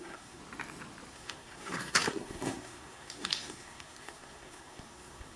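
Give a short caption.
Handling noise from a leather shoulder bag with a metal chain strap.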